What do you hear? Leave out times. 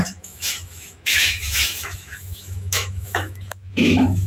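Curd thinned with water being poured from steel vessels into a clay churning pot, splashing in several uneven pours, with steel vessels knocking now and then.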